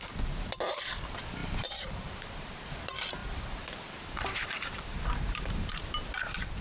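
Metal spatula scraping and clinking against a stainless steel plate and wok as thick crab curry is served out: a string of irregular scrapes and sharp clinks.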